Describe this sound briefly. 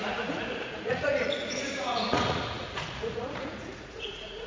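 A rubber ball thudding and bouncing on a sports-hall floor, echoing in the large gym, with short sneaker squeaks as players move.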